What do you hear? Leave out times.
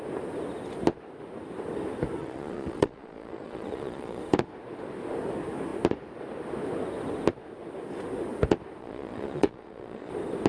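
Aerial firework shells bursting.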